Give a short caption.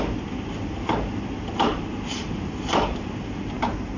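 Ericsson rectifier module, a metal-cased power supply unit, being slid by hand into its rack shelf slot: irregular clicks and knocks of metal on metal.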